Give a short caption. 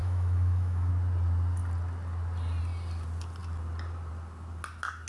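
Light clicks of a plastic funnel and measuring cup knocking against a plastic bottle as liquid Castile soap is poured through the funnel.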